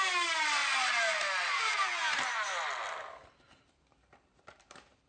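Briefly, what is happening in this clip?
Nerf Stryfe flywheel motors spinning up to a steady high whine.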